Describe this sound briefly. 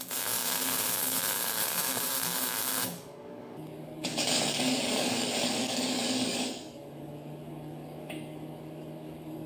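Electric arc welding on steel tubing.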